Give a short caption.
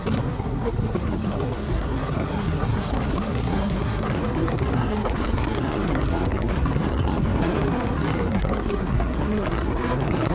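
Wind rushing over the microphone of a helmet camera on a motorcycle at road speed, with the bike's running and road noise underneath.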